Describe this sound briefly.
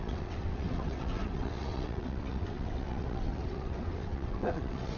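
A CSX coal train's hopper cars rolling past close by: a steady heavy rumble of steel wheels on rail.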